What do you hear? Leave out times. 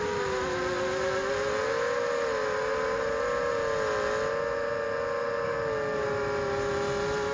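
Electric motors and propellers of an FPV drone in flight: a steady whine made of several tones together, its pitch wavering up and down as the throttle changes.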